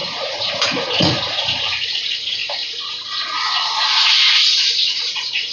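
Oil sizzling steadily in a cast-iron skillet on a gas stove, with two sharp knocks a little under half a second apart about a second in. Around the middle the sizzle swells louder for a second or so, as a corn tortilla goes into the hot oil.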